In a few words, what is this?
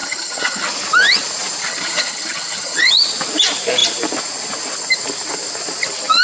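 baby monkey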